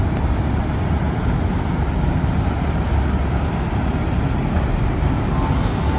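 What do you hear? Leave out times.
Steady city road-traffic noise: a bus and cars running at an intersection, a continuous low rumble of engines and tyres.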